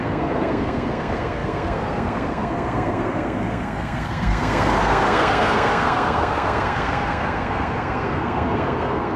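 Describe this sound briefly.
Jet airliner engines at takeoff/climb power.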